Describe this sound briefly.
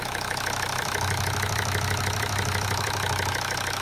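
Mercedes OM612 2.7 CDI five-cylinder diesel engine idling steadily.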